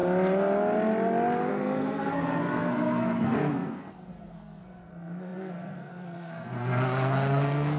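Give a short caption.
Audi R8 LMS Ultra GT3 race cars' V10 engines accelerating hard on track, pitch rising through each gear and dropping at each upshift, over several separate runs.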